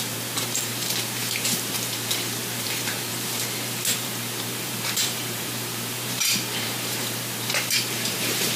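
A handful of faint, scattered clicks and light taps over a low steady hum, the loudest click about two-thirds of the way in.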